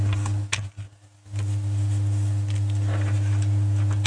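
Steady low electrical hum with a few light clicks of hands handling the opened PlayStation 1, and one sharper click near the end as the mains lead is pushed into the console's power socket. The sound cuts out for about half a second about a second in.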